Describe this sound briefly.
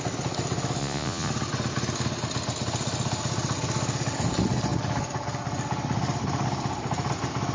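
Honda CD-70's small single-cylinder four-stroke engine idling steadily.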